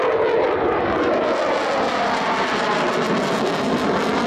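Dassault Rafale fighter jet flying a tight display turn, its twin engines in afterburner giving a loud, steady jet noise.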